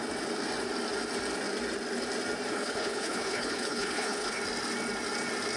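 Cobbo 7 kitchen robot's motor running steadily at speed 5, its blade chopping quartered dates into a warm cocoa-butter glaze in the bowl.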